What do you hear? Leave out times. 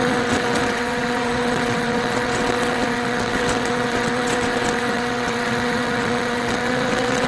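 PopWing flying wing's electric motor and propeller running at a steady throttle in flight, picked up by the onboard camera's microphone.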